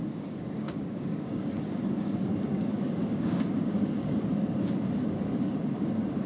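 Steady rumble of an airliner rolling along the runway after touchdown, heard inside the cabin: engine and wheel noise that grows louder about one and a half seconds in, with a few faint rattles.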